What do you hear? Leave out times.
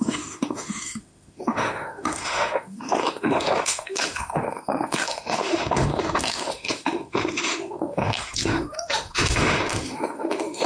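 A person chewing food close to the microphone, with many short, irregular crunches and bites.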